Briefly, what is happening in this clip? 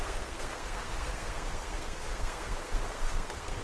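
Mountain river rushing steadily over stones, a loud, even hiss of running water with a low rumble underneath.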